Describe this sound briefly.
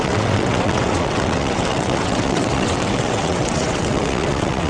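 Rainy city street: a steady hiss of rain and of traffic on wet pavement.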